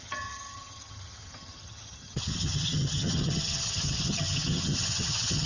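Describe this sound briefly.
Zucchini slices frying in oil in a black wok over a wood fire.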